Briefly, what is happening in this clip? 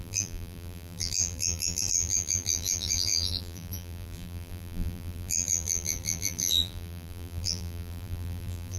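Small songbirds calling.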